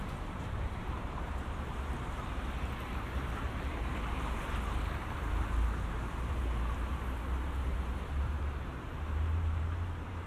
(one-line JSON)
{"title": "Средний проспект В.О., Санкт-Петербург, Россия - traveling by elevator in the business center", "date": "2019-02-09 17:37:00", "description": "Traveling by elevator in the business center.", "latitude": "59.94", "longitude": "30.28", "altitude": "17", "timezone": "Europe/Moscow"}